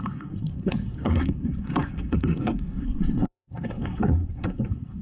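Water lapping against a small wooden outrigger boat, with a handful of sharp splashes and knocks as a handline is hauled in by hand. The sound cuts out completely for a moment about three and a half seconds in.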